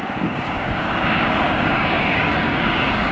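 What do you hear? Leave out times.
Airbus A380 airliner flying low overhead on landing approach, the noise of its four jet engines growing loud, with a whine that slides down in pitch as it passes.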